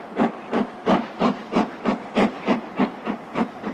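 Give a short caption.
LMS Black Five 4-6-0 steam locomotive 44932 working along the line.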